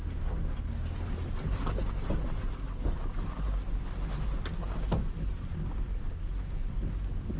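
Strong gusty wind from an approaching storm buffeting the microphone, a heavy low rumble with a few sharp knocks about halfway through.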